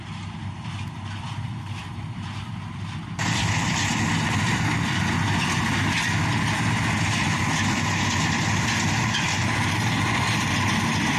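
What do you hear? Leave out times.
Bizon Z056 combine harvester running while cutting triticale: a steady diesel engine with the rattle of the machinery.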